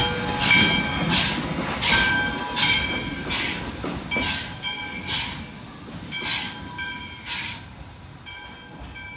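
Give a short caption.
Nevada Northern Railway No. 93, a 2-8-0 Consolidation steam locomotive, runs past slowly with a regular rhythm of ringing clicks from its wheels on the rails.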